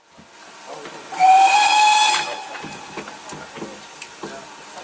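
Steam locomotive whistle: one blast about a second long, starting about a second in, its pitch rising slightly as it sounds, over the steady running noise of the train.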